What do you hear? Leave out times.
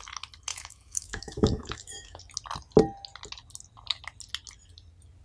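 Hands squeezing and kneading sticky clear slime mixed with sea-buckthorn berries: irregular wet squelches and sharp sticky pops and clicks as the slime is pressed and pulled apart.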